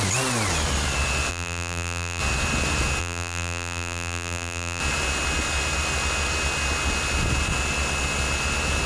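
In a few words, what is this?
drone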